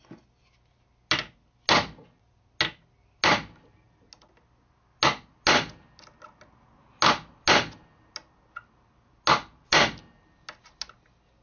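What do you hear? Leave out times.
A hammer striking a steel punch held on the brass handle pins of a wooden-scaled cleaver handle, setting the pins.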